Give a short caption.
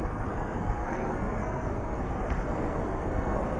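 Steady crowd-and-building ambience of an airport terminal concourse with a heavy low rumble, picked up on a camera carried while walking.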